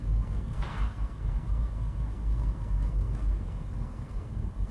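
Loud, uneven low rumble of a car on the move, heard from inside the cabin, starting abruptly, with a short hiss about a second in.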